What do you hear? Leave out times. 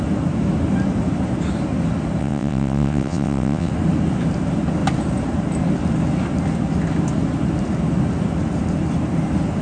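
Steady low rumble inside the cabin of an Airbus A350 airliner taxiing, its engines at low taxi power, with a few faint ticks from the cabin.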